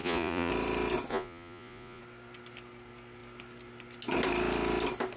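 Vacuum desoldering gun's pump running twice, about a second each time, as the trigger is pulled to suck molten solder off a mouse switch's leads.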